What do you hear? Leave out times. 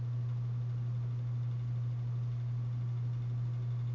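Steady low-pitched hum at an even level.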